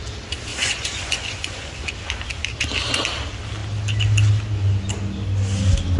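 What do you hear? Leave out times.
Loose paper being handled: rustling and crinkling with a few sharp snaps.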